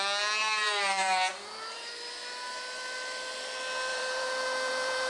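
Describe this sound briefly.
Electric hand planer running as it cuts a hardwood strip, its motor whining with a slightly wavering pitch.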